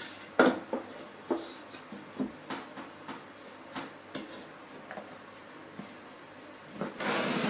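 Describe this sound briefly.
Wooden boards and parts being handled and set down on a workbench, making knocks and clatter.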